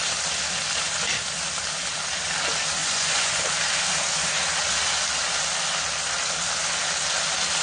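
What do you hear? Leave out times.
Pork belly and kimchi sizzling steadily in an oiled frying pan, with a few sharp clicks of tongs and scissors against the pan.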